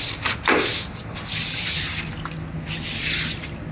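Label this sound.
garden hose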